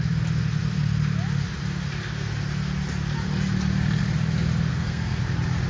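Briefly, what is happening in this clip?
Outdoor ambience.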